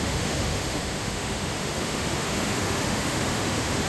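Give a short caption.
Waterfall rushing steadily.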